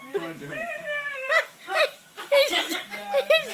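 A person voicing a dog for a hand-shadow puppet, barking in drawn-out calls, with laughter from others.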